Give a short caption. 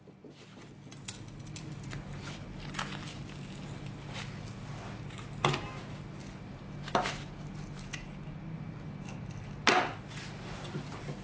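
A steel chisel-like tool being tapped into the rotted wooden handle of a rusty cleaver clamped in a vise, knocking the old wood off the tang.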